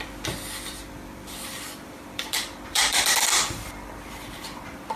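Black plastic Minox daylight developing tank being screwed together by hand, its parts rubbing and clicking. A single click comes about two and a half seconds in, then a quick run of rasping clicks about three seconds in.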